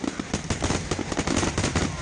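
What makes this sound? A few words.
fireworks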